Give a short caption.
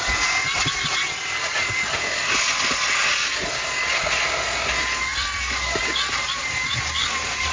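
AEG Ultimate 8000 cordless vacuum's handheld unit running steadily, with a high, slightly wavering motor whine over the rush of suction, as its nozzle works over carpet.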